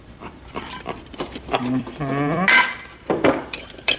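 Light clinks and taps of a table knife against a glass jar and plate as the last of the mayonnaise is scraped out and spread. A short vocal sound from a person comes about one and a half seconds in.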